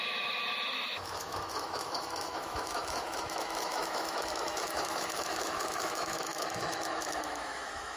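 A radio-controlled Cat 963B model track loader working: small motors and hydraulic pump whirring with a fast, busy metallic rattle from its tracks and gears. About half a second in, a steady high whine gives way to this rattle.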